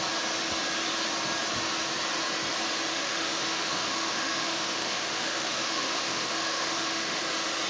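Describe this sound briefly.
A handheld heat gun blowing hot air onto a plastic sheet in a vacuum-forming frame, softening it before forming, together with a vacuum cleaner running on the vacuum-forming box. A steady rushing noise with a constant hum, unchanging throughout.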